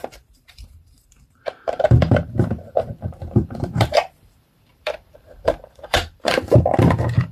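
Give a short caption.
Hands handling a 3D-printed plastic box: a few sharp plastic clicks and knocks, with rubbing and scraping of the printed parts between them.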